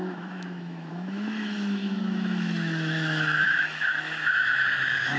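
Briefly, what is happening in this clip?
Honda CRX's D16Z5 1.6-litre four-cylinder engine driven hard, its revs rising and falling through the corners.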